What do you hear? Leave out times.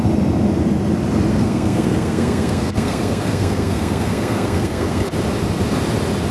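Steady cabin noise of a Dassault Falcon 50 business jet in flight: the even rush and drone of its three turbofan engines and the airflow over the fuselage.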